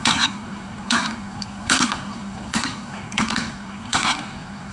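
A metal spoon clicking against the side of a bowl as it stirs beaten egg, a sharp click about once a second, eight in all, over a faint steady hum.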